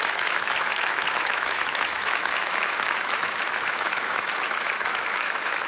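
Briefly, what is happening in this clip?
A large audience applauding: dense, steady clapping from a packed hall that holds its level throughout.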